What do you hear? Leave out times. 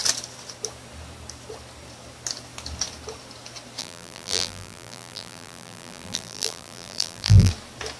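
Cardboard watch packaging and its plastic wrapping being handled and opened: scattered knocks and taps of the box against the table.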